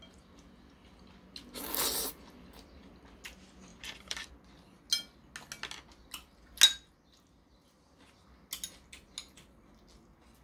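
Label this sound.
eating noodles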